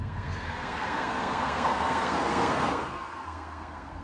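A car driving past at about 50 km/h: its tyre and engine noise swells to a peak two to three seconds in, then fades away. At the roadside it measures close to 79 decibels.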